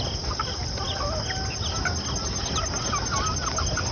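A flock of chickens clucking and peeping softly, in many short scattered calls, while they peck at food on the ground. Behind them runs a steady high-pitched insect trill.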